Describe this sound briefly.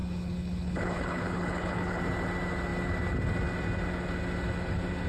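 Heavy rotator wrecker truck's engine running steadily, a constant low hum.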